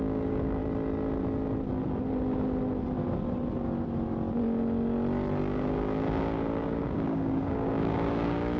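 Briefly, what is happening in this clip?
KTM 990 Super Duke's V-twin engine running at steady cruising revs while riding, its note drifting slightly up and down, with a few brief dips and rises in pitch.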